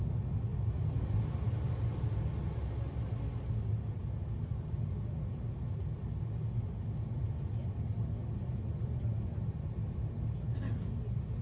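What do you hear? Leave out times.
Running noise of a 71-932 "Nevsky" tram under way, heard from inside the car: a steady low rumble from the wheels on the rails and the drive.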